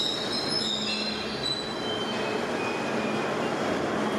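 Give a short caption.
London Underground 1972 Stock tube train braking to a stop at a platform.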